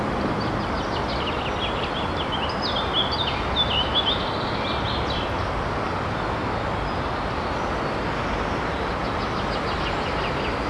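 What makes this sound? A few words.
songbird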